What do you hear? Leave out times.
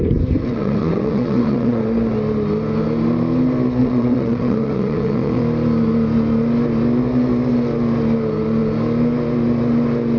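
Quadcopter's electric motors and propellers humming loudly, heard close up from the onboard camera, the pitch wavering up and down.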